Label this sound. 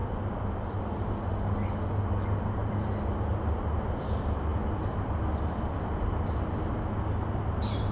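insects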